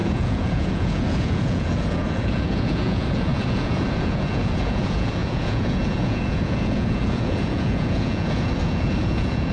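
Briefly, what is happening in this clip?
Freight train cars rolling past at close range: a steady low rumble of steel wheels on rail, with a faint, thin high tone from the wheels running over it.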